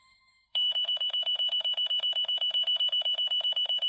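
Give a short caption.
A deep thump with a short chime.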